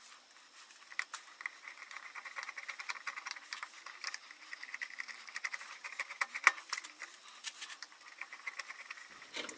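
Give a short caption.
Hand screwdriver driving the small screws of a headlight's outer retaining ring: scattered small clicks and scratchy metal-on-metal turning.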